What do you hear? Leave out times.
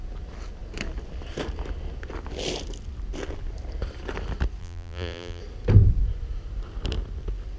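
Scattered light crunches and clicks of footsteps on dry leaves and gravel.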